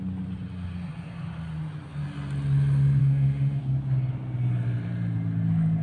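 An engine running steadily with a low hum, growing louder and a little higher about two and a half seconds in.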